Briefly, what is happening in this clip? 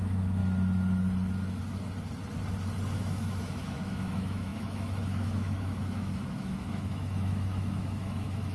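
Rice combine harvester's engine running with a steady low drone.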